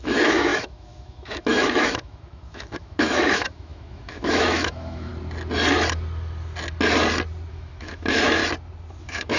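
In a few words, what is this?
file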